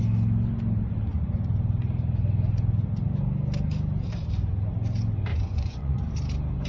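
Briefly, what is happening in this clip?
Small knife peeling a raw potato by hand: a run of short scraping cuts as strips of peel come away. A steady low hum runs underneath.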